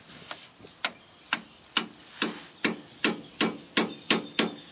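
A hammer striking the plastic handle of a screwdriver, about ten sharp blows at roughly two a second, starting about half a second in and quickening slightly toward the end. The screwdriver is being driven in as a wedge to pry down a stuck hydraulic cylinder mount on an excavator.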